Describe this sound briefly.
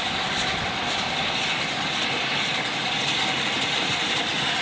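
LNER A4 Pacific steam locomotive 60009 working a passenger train past at speed.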